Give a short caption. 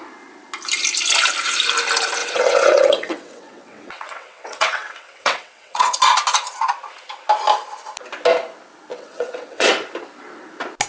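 Water poured from a filter pitcher into a Nespresso coffee machine's clear plastic water tank, the pitch of the pour rising as the tank fills. Around it are clinks, knocks and clicks of the tank, its hinged lid and the pitcher being handled.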